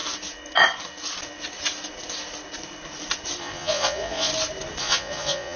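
A hand in a plastic bag kneading steamed cassava mash with sugar in a glass bowl: plastic crinkling, soft squishing and small irregular clicks. A single sharp knock on the glass bowl about half a second in rings briefly and is the loudest sound.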